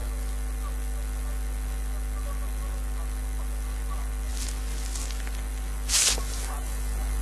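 Steady low electrical mains hum. About six seconds in there is one sharp, brief noisy burst, and fainter noisy bursts come near the end.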